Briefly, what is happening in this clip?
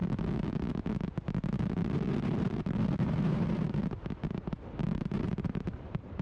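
Closing barrage of an aerial fireworks show by Lieto Carmine e Figli.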